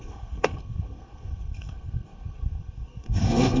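Bundles of fire-stripped copper wire being handled in a cardboard box: light scraping and rustling, with one sharp click about half a second in. A man starts speaking near the end.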